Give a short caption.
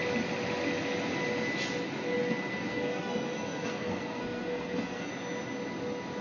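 WAP7 electric locomotive sounding its horn.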